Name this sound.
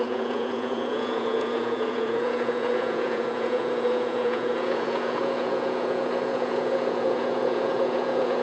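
stand mixer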